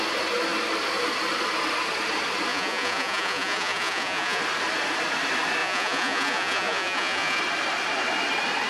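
Steady, even outdoor hiss of forest ambience, with no distinct calls standing out.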